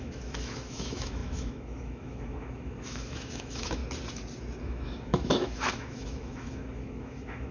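Handmade cardstock greeting cards being handled: picked up, slid and set down on a tabletop, with soft paper rustles and two sharper taps a little past the middle.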